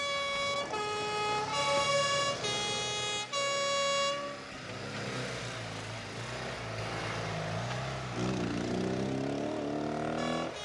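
French police two-tone siren sounding its alternating high and low notes, switching about every three-quarters of a second. It stops about four seconds in, leaving vehicle engines running, and near the end an engine revs up, rising in pitch as it accelerates away.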